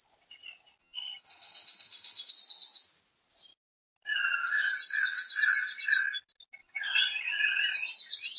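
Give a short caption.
Songbird singing.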